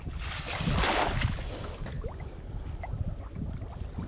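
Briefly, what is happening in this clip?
Water splashing and sloshing close by.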